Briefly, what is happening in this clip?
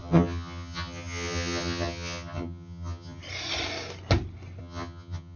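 Box and packaging being handled: stretches of rubbing and scraping with several knocks.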